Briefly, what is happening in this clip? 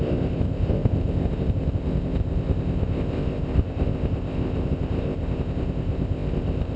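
Car engine running hard at speed, its note rising and falling, under a steady loud rush of wind and road noise.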